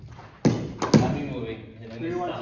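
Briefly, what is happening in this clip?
Pickleball rally on a hardwood gym floor.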